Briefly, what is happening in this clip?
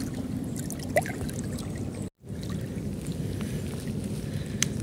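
Small waves lapping faintly against a gravel shore.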